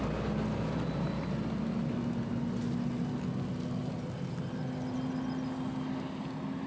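A heavy lorry towing a trailer passes close by and drives away. A deep rumble as it goes by gives way to a steady engine note that climbs a little as it pulls off and slowly fades.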